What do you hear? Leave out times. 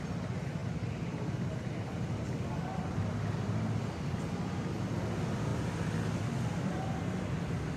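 Steady road traffic from the street below: engines and tyres of cars and buses making a continuous low rumble.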